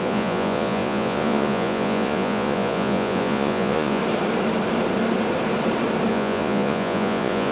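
Steady running noise inside a PKP EN57 electric multiple unit in motion: wheels rolling on the rails under an even low hum.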